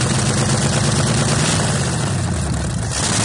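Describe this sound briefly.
Cold start of a V8 engine on open tube headers.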